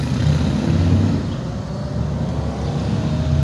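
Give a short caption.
Wind buffeting the microphone: a loud, uneven low rumble that swells and dips throughout.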